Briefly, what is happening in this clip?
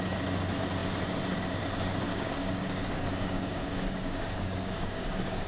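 Kubota DC-70Plus combine harvester's diesel engine and threshing machinery running steadily while it harvests rice.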